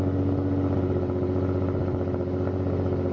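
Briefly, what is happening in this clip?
Nissan 350Z's 3.5-litre V6 idling steadily.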